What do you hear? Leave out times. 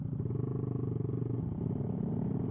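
Motorcycle engine running steadily.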